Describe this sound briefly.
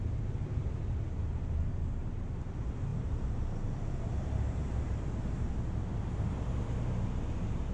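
Steady low rumble of idling traffic while stopped at an intersection.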